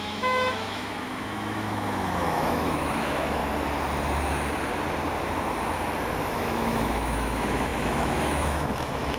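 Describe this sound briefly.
Cars go by on the road with a broad tyre-and-engine rumble.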